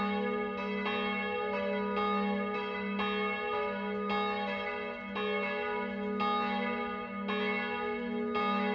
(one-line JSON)
{"title": "Huldange, Luxemburg - Huldange, church, bells", "date": "2012-08-04 20:00:00", "description": "An der Hauptstraße nahe der Kirche. Der Klang der Abendglocken um 20:00 Uhr begleitet vom Straßenverkehr vorbeifahrender Fahrzeuge. Wenn man aufmerkam hinhört, bemerkt man das an- und auschwingen der Glocke im Glockenturm.\nAt the main street nearby the church. The sound of the church bells at 8 p.m.accompanied by the traffic sound of cars passing by. If you listen careful you can hear the swinging of the bell in the bell tower.", "latitude": "50.16", "longitude": "6.01", "altitude": "522", "timezone": "Europe/Luxembourg"}